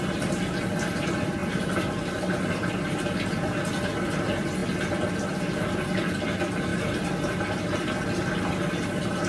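Hoover Dynamic washing machine taking in water with the drum at rest: a steady trickle and splash of water running into the drum.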